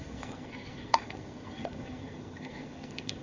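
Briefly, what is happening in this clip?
Marsh ambience with many short, scattered bird calls.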